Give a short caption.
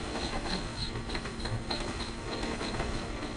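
Train passing close by: a dense clattering rumble of wheels on rails.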